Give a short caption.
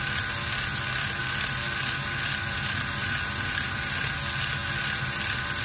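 The small electric motor and gearbox of a handmade miniature model tractor run with a steady whirr.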